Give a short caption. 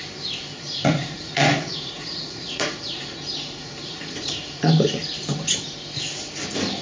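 Metal scissors handled and set down on a wooden table.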